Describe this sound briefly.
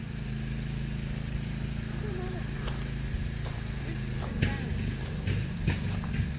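A steady low motor hum, like an idling engine.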